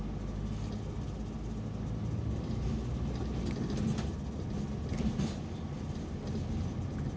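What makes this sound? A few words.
car interior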